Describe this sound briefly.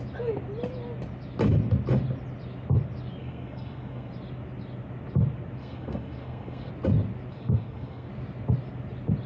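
A basketball being shot and bounced: about eight sharp thuds at uneven intervals.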